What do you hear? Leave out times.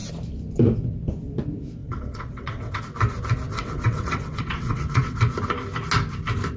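A small hand tool scraping and rubbing against an amplifier's circuit board.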